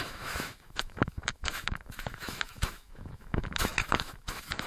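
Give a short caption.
Camera handling noise: irregular clicks, knocks and crackling rustles of the camera body rubbing and bumping while it is carried, with no even rhythm.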